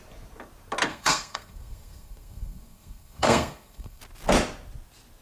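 Hood of a 2004 Toyota Corolla E120 being closed to test a newly replaced hood latch: a sharp metallic click about a second in, then two heavy thuds about a second apart as the hood comes down and the latch catches.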